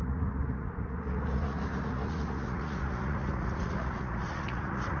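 Wind buffeting an action camera's microphone: a steady low rumble with no breaks.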